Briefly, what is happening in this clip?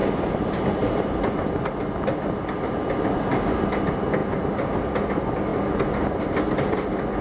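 R32 subway car running at speed on elevated track, heard from inside the lead car: a continuous rumble of steel wheels on rail with quick clickety-clack over the rail joints and a steady hum underneath.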